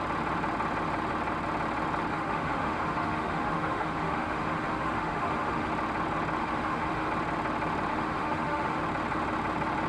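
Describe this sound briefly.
Ford 3600 tractor engine idling steadily, close by.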